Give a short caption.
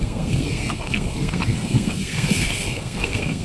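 Wind buffeting the microphone on a moving ship's open deck: an uneven, gusting low rumble with a steady hiss above it and a few faint clicks.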